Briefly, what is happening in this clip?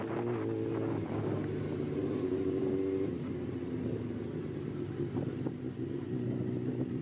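Suzuki GSX-R sport bike's inline-four engine running at low speed through an aftermarket slip-on exhaust.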